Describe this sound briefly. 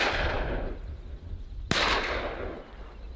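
Three shotgun shots.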